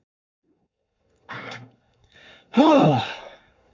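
A person sighs once into the microphone near the end, a voiced sigh that falls in pitch as it fades. About a second earlier there is a brief, quieter sound.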